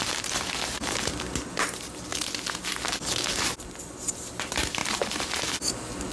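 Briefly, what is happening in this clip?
Blocks of gym chalk crushed and crumbled in bare hands: a dense run of crunchy, crackling breaks as the soft chalk falls apart into chunks and powder.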